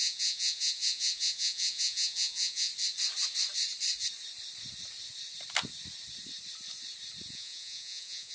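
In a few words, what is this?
insect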